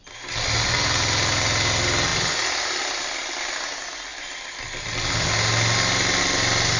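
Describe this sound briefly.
Handheld electric hair-injection machine running as it punches curly hair into a lace wig base.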